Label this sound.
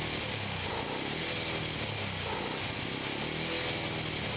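engine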